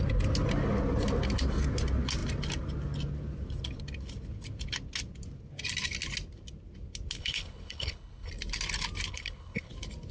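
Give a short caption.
Plastic clicks and snaps of a transforming robot toy's parts being folded by hand from robot into car mode, coming irregularly.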